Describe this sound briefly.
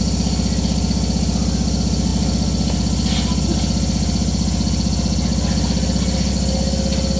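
A stationary Mizuma Railway 1000 series electric train with its onboard equipment running: a steady, loud, rhythmically pulsing low hum.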